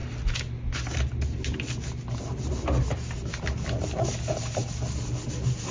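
Hand rubbing a sheet of vellum pressed over a painted gelli print: a dry, papery rubbing and rustling with small scattered clicks. She is burnishing the vellum to lift paint off the print onto it.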